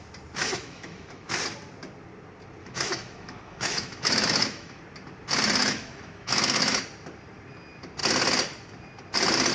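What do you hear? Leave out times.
Impact wrench hammering on a wheel hub nut in about a dozen short bursts of rapid rattling blows.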